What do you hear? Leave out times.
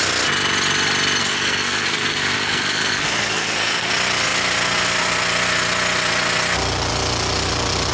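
Heavy pneumatic rock drill hammering continuously into a reinforced concrete column, boring holes for dynamite charges.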